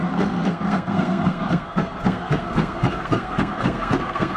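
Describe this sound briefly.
GWR 42xx 2-8-0T steam tank engine No 4247 hauling a goods train.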